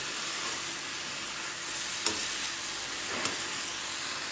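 Snake gourd and tomato sabzi sizzling in a metal kadhai as it is stirred with a metal spatula, which scrapes and knocks against the pan a few times.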